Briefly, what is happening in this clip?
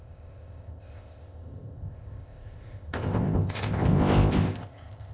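Steady low rumble of a train interior with a few light clicks.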